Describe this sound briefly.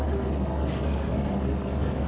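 Interior of a 2002 New Flyer D40LF transit bus under way, its Detroit Diesel Series 50 diesel engine giving a steady pulsing drone under road noise and cabin rattle.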